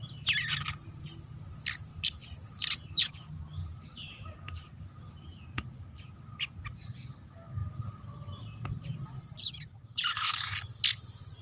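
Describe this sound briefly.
Young long-tailed shrike calling.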